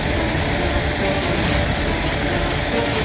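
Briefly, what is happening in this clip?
Steady rush of water falling from a drain outlet into a canal, over a low rumble.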